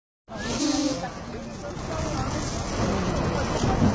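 Onlookers' voices, not made out as words, over a continuous rushing noise at a bus fire. The sound starts suddenly about half a second in.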